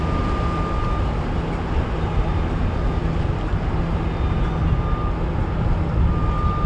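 Motorboat engines running steadily as boats pass through the inlet, with wind buffeting the microphone and the wash of waves. A thin high tone sounds briefly a few times.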